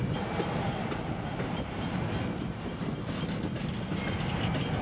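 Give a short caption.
Freight train of empty container flat wagons rolling past close by: a loud, steady clatter of steel wheels over the rail joints. A thin, high wheel squeal rings faintly through it in the later part.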